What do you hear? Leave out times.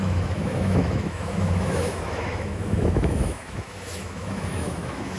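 Two coupled Class 222 Meridian diesel-electric multiple units passing the platform at speed: a steady drone from their underfloor diesel engines over the rumble of wheels on the rails.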